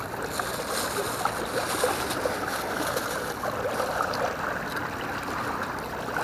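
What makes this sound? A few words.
waves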